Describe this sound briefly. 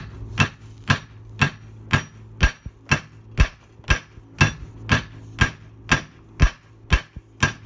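Hand hammer striking a red-hot metal bar on the anvil face of a bench vise.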